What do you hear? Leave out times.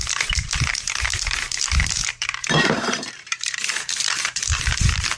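Aerosol spray-paint cans hissing in repeated bursts onto a paper stencil and poster board.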